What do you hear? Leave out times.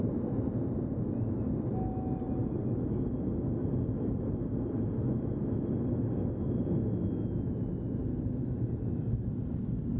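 Cabin noise of a McDonnell Douglas MD-82 rolling on the ground after landing: a steady, loud rumble from its tail-mounted Pratt & Whitney JT8D turbofans and the airflow.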